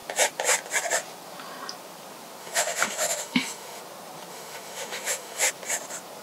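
Pencil sketching on watercolour sketchbook paper: quick short strokes in three bursts, with brief pauses between them.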